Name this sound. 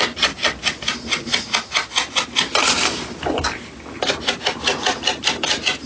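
ink pad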